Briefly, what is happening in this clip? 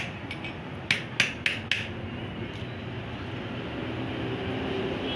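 Sharp metal-on-metal taps, hammering a new bearing onto the shaft of a Mahindra Bolero gearbox.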